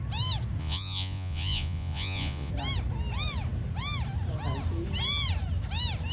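Several newborn kittens, eyes still closed and left without their mother, mewing constantly: high-pitched cries that each rise and fall, two or three a second and overlapping, over a low steady rumble.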